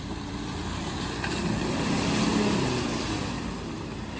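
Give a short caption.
Toyota Fortuner SUV driving past through mud and shallow water.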